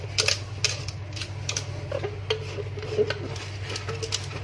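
Dishes being hand-washed in a metal sink of soapy water: irregular sharp clicks and knocks of a cup and utensils against each other and the basin while a cup is scrubbed with a sponge.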